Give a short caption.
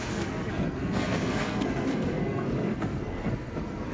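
A train running past.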